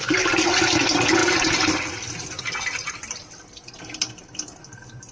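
Cold tap water running over boiled macaroni in a plastic colander above a stainless-steel sink. The flow dies away about one and a half to two and a half seconds in, leaving scattered drips.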